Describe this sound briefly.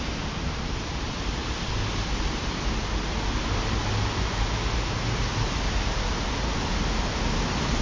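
Steady rushing noise of wind on a GoPro's microphone, mixed with the hiss of traffic on wet roads.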